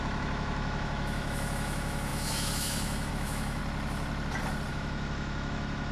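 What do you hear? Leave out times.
Tractor engine running steadily.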